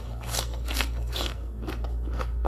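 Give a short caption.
Close-miked eating: crunching bites of raw onion and chewing of biryani rice, with many sharp crunches throughout. A steady low hum runs underneath.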